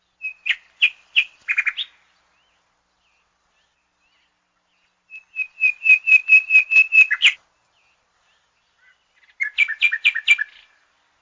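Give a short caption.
Bird chirping in quick trilled phrases of several notes each, with silent gaps between.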